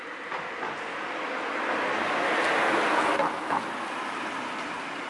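A passing vehicle: a noise without any clear pitch that swells to its loudest about two and a half seconds in, then fades.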